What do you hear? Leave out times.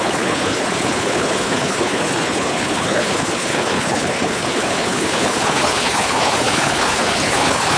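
Steady rushing of waterfalls pouring into a lake.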